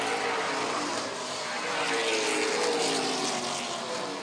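A pack of NASCAR late model stock cars racing at speed, several V8 engines heard at once, their pitches sliding down in places as cars pass.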